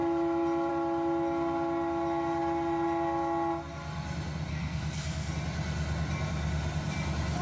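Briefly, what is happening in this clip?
Norfolk Southern freight train passing a grade crossing. The diesel engines of its EMD SD60M and SD60 locomotives rumble loudly past, with a steady ringing, likely the crossing bell.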